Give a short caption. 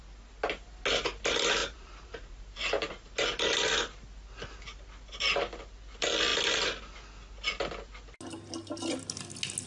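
A metal pet bowl clattering and scraping on a wooden floor in short, irregular bursts.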